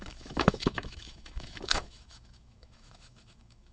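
Paper rustling and crackling as a folded album poster is handled and opened out, with several sharp crackles in the first two seconds, then softer rustling.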